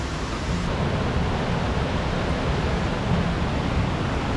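Waterfall and fast-flowing stream rushing steadily.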